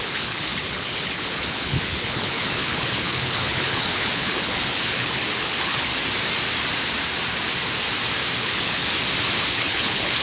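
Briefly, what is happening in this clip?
Super-typhoon wind and driving rain: a steady, loud hiss of heavy rain in the wind.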